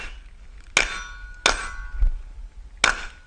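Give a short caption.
Pistol shots: a short string of four early on, a quiet stretch.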